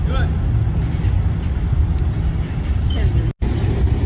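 Steady low rumble of road vehicles with faint distant voices over it. The sound cuts out for an instant about three and a half seconds in.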